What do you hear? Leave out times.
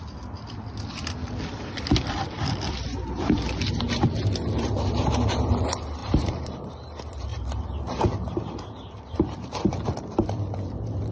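Handling noise while working under a car: rustling and scraping, with a few sharp knocks, over a low steady hum.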